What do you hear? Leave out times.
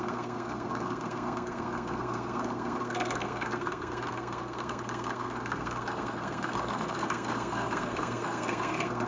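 Drill press running steadily while a 19/64 drill cuts a very shallow clearance pilot hole into a shotgun barrel.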